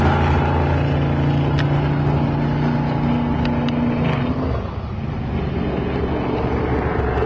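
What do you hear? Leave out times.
Open-wheel modified race car's engine running hard on practice laps.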